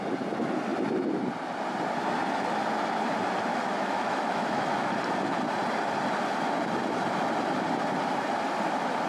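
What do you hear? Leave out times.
Steam fumarole venting, a steady loud rushing hiss of steam escaping from a rock-capped vent.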